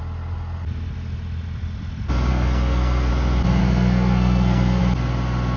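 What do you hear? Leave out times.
Tractor diesel engine running steadily under load while pulling a tine cultivator through ploughed soil.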